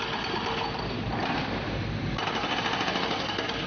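Hydraulic breaker hammer on an excavator pounding asphalt in rapid blows, stopping about one and a half seconds in and starting again about a second later, over the machine's engine running.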